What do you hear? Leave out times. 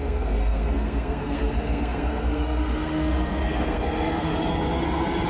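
Diesel locomotive approaching, its engine's low rumble and hum growing steadily louder as it nears.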